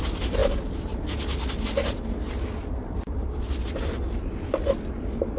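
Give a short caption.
Kitchen knife slicing cooked pork neck on a wooden cutting board.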